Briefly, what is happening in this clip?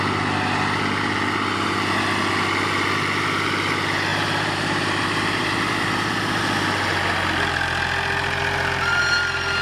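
Universal 530 tractor's diesel engine running steadily as it pulls an 11-tine cultivator through the soil.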